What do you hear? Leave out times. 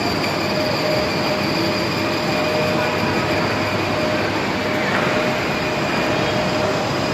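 Battery-powered ride-on toy jeep driving: the steady whir of its electric drive motors and the rumble of its plastic wheels rolling over a tiled floor.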